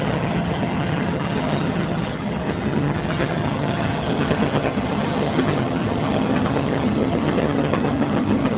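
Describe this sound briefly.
Cars of a double-stack intermodal freight train passing close by, a loud steady rolling rumble of steel wheels on rail.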